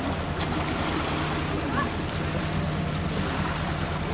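Whale-watching boat's engine running with a steady low hum, under wind and water noise.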